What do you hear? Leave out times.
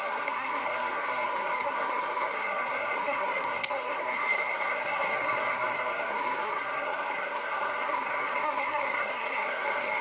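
Yamaha Ténéré 700's parallel-twin engine running at a steady cruise, holding one even pitch.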